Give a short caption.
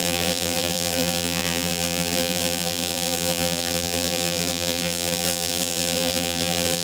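Kitchen faucet running steadily, its stream splashing over wet hair and into a stainless-steel sink as shampoo is rinsed out. A steady tone sounds under the rush of the water.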